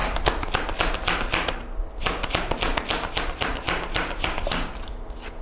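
Tarot cards being shuffled and handled: a quick run of sharp card snaps and taps, several a second.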